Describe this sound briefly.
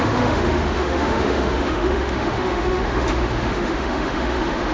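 Massey Ferguson 1155's V8 diesel engine running steadily while the tractor is driven, heard from inside the cab.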